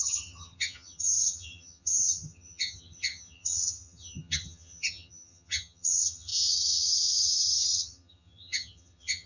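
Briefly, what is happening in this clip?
Blue nuthatch (rambatan doraemon) calling in a dense, rapid series of sharp, high chips.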